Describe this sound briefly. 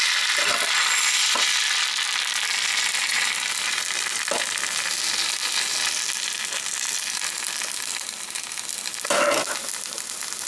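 Crepe batter poured into a small cast-iron pan of hot oil.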